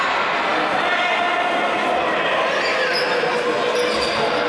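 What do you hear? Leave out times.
Futsal ball being kicked and bouncing on a sports hall floor, with overlapping voices of players and spectators carrying through the hall.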